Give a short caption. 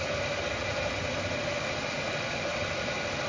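Electric wood lathe running steadily with a motor whine while a flat steel scraper cuts the spinning wood, giving intermittent scraping.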